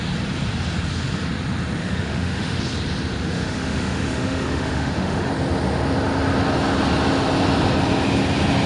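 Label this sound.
jet engine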